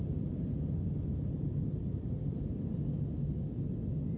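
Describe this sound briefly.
Steady rumble of an Airbus A319's engines and rushing air heard inside the passenger cabin in flight.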